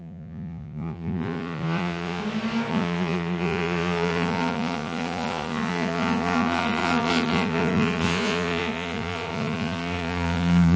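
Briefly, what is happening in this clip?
Rally car engines revving hard, the pitch climbing and dropping with throttle and gear changes as the cars pass.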